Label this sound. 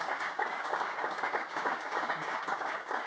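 applause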